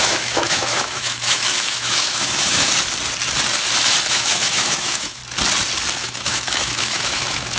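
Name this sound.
packaging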